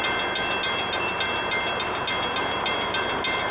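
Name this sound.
railroad bell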